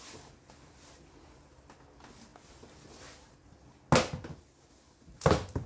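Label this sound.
dishwasher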